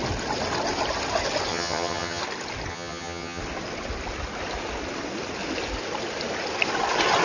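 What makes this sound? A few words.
lapping water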